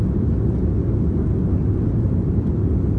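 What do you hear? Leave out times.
Steady low rumble from an Airbus A340-300 airliner, even and unchanging throughout.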